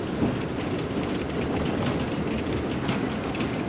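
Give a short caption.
R179 subway car running at speed between stations, heard from inside the car: a steady rumble of steel wheels on rail with frequent clicks as the wheels cross rail joints.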